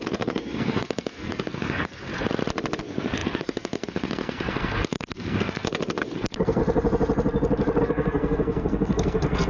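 M249 light machine guns firing automatic bursts: several short, rapid bursts in the first half, then a long unbroken stretch of rapid fire from about six and a half seconds in that stops shortly before the end.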